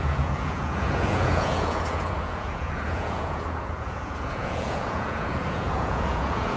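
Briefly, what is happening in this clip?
Highway traffic passing close by at speed.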